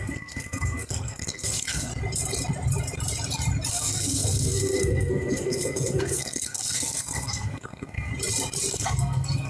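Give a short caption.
Inside a heavy truck's cab: the diesel engine running low and steady on a winding mountain descent, with a faint steady high whine and occasional short rattles.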